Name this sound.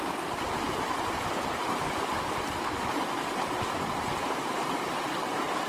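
stream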